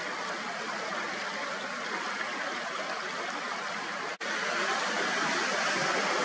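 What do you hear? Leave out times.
Steady rush of flowing river water, an even hiss with no distinct events.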